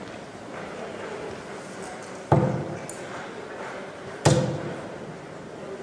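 Steel-tip darts striking a Bull's Focus II sisal bristle dartboard: two sharp thuds about two seconds apart, with a third just at the end.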